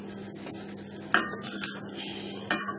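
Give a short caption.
Perforated steel spatula clinking and scraping against a stainless steel pan as fried rice is stirred.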